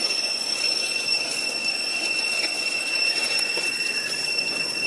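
A steady, high-pitched insect drone, one unbroken whine held at a constant pitch, over a soft outdoor background hiss.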